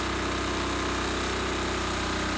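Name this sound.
engine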